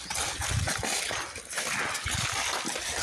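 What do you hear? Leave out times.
Footsteps of several people walking through dry fallen leaves, an irregular run of crunches and rustles, with faint indistinct voices.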